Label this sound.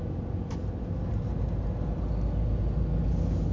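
truck engine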